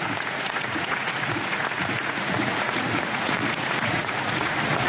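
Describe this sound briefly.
Crowd applauding steadily, a dense clapping of many hands.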